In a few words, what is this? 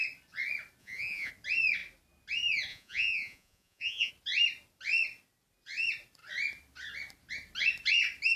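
cockatiel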